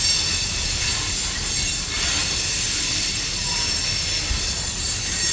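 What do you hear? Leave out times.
Freight train's covered hopper cars rolling through a tight curve, their wheel flanges squealing steadily at several high pitches over a low rumble of wheels on rail.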